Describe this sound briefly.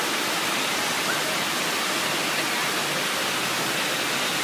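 Steady rushing of the thin sheet of water pumped up the slope of a surf-wave simulator, an even, unbroken hiss.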